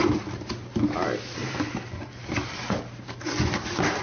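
Packing tape being slit and torn along a cardboard shipping box, then the box flaps pulled open, with irregular scrapes and rustles and a couple of sharp knocks near the end.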